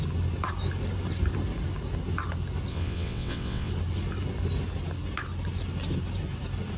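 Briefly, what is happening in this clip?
A few short, sharp clicks and taps.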